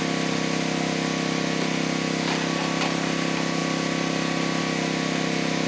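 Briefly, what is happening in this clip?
A small engine running steadily at an even pitch.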